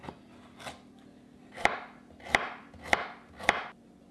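A chef's knife chops a carrot into small cubes on a wooden cutting board: two faint taps, then four firm chops about half a second apart. Near the end, carrot cubes drop into a plastic measuring cup with a short clatter.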